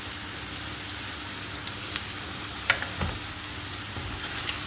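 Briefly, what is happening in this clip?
Chicken and mushroom pieces sizzling in a pan of curry sauce while a wooden spoon stirs them.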